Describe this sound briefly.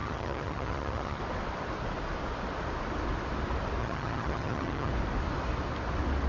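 Shallow, stony creek flowing steadily, an even rush of water with no breaks.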